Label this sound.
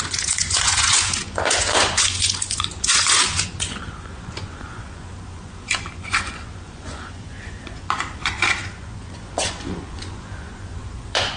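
plastic wrapping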